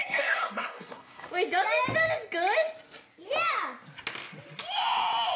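Children's high, excited voices calling out over one another, without clear words, with a louder, rougher cry near the end.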